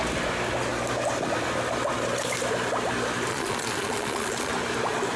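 Air bubbling up through water in a plastic tub from an aquarium air line: a steady run of many small bubbles over a low, steady hum.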